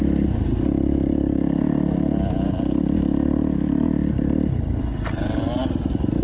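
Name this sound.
motorcycle engine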